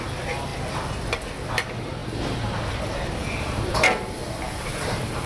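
Mee goreng noodles sizzling in a wok while a long-handled metal ladle stirs and scrapes them, over a steady low rumble. A few sharp clangs of the ladle striking the wok come through, the loudest about three and a half seconds in.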